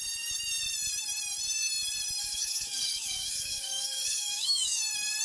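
Corded power tool spinning a wire brush against a steel body panel, stripping paint and rust. Its motor gives a steady high whine whose pitch wavers and dips as the brush is pressed on the metal, and it stops abruptly near the end.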